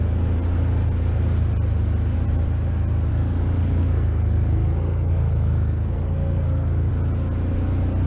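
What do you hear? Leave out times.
Can-Am ATV engine running steadily under way on a trail, its note rising and falling slightly with the throttle.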